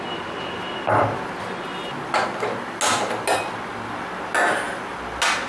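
Six sharp clicks and knocks, irregularly spaced, each dying away with a short ring, as a single-burner gas stove is lit and handled.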